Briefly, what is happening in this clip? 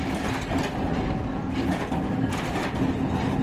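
Plywood factory machinery running steadily with a constant low hum, and irregular clattering knocks over it.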